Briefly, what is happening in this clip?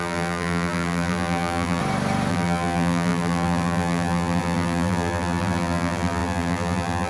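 Propane engine of a 30-inch planetary concrete floor grinder running steadily.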